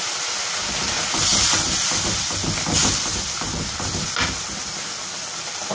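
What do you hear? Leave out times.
Spice paste sizzling in a frying pan while a wooden spatula stirs and scrapes through it.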